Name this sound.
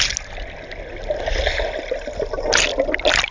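water splash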